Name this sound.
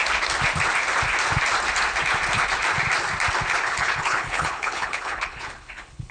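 applause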